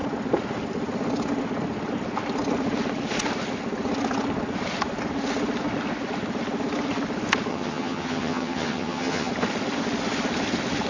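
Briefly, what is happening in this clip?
Wind and choppy water heard from a small boat on open water, with a faint steady motor hum underneath and a few light knocks.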